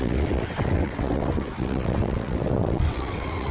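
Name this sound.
wind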